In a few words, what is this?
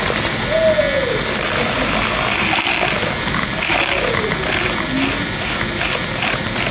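milk frother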